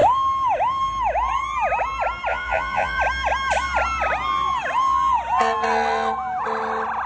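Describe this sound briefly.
Fire truck sirens sounding as the engines pass: a fast warbling yelp with a rising and falling wail over it.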